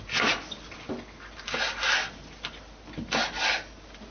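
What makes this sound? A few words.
tap water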